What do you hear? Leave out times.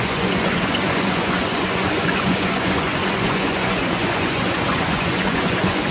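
Mountain valley stream running over rocks: a steady rush of water.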